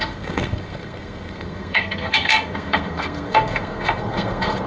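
Metal clinks and knocks as a caliper mounting bracket is worked into place over a front brake rotor: a few sharp clinks about two seconds in, then single ones later.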